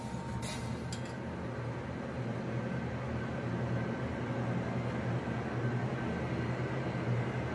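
Steady low mechanical hum with a rushing noise from shop equipment running, with a faint metal click or two about half a second in.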